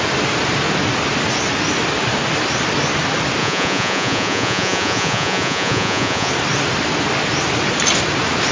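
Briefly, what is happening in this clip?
Steady forest ambience.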